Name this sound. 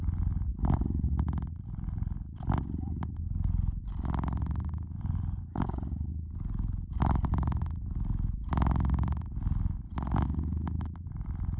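cat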